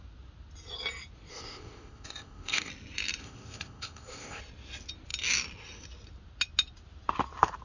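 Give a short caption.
Sharp metal clinks and short scraping rasps: a small hardness-test file dragged and tapped across a freshly quenched, hardened steel knife blade resting on an anvil. This is a check of the steel's hardness after the quench.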